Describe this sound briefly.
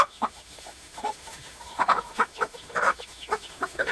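Mother hen clucking in short repeated calls among her brood, with a few louder calls standing out now and then.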